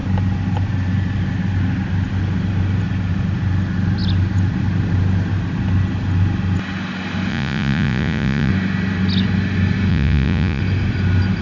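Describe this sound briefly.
A farm tractor's diesel engine running steadily.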